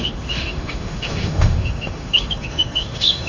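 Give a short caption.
Chicken chick peeping over and over in short high notes while a hen scratches in soil and straw, with rustling and scraping from the scratching and a few clucks.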